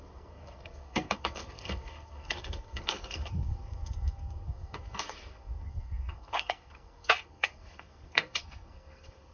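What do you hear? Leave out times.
Scattered clicks, taps and knocks of a plastic Mazda Miata front lip spoiler being handled and pushed up into place under the front bumper, with a low rumble that comes and goes.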